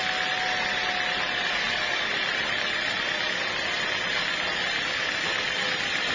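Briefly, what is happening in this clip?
Band sawmill running, its blade cutting through dry teak beams: a steady sawing hiss with a constant high tone over it.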